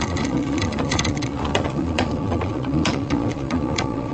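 SWF MAS-12 embroidery machine running a contour trace with a cap frame: the frame drive hums steadily and gives a few sharp clicks as the cap frame moves around the outline of the design without stitching.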